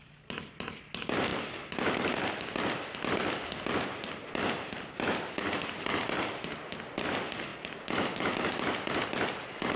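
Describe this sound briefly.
Red Rhino 'Ravaged' 500-gram firework cake firing.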